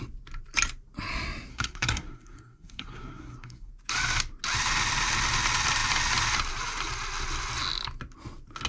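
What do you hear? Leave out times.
DeWalt cordless drill fitted with a socket, spinning nuts down onto engine cylinder studs. It is used as a plain drill, not an impact driver. Its motor runs in several short bursts with pauses.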